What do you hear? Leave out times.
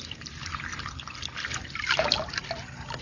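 Water sloshing and dripping in a plastic basin as fresh ginger rhizomes are swished and rinsed by hand in muddy water, with irregular small splashes and drips.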